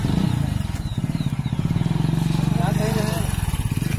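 Motorcycle engine starting up abruptly close by and running steadily with a rapid, even putter.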